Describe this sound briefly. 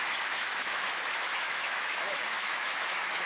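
Large arena crowd applauding and cheering.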